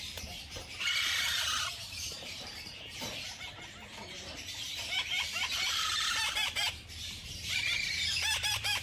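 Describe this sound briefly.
Parakeet chicks giving harsh, rapidly pulsing begging calls, one call after another with short gaps between, as they are hand-fed with a syringe.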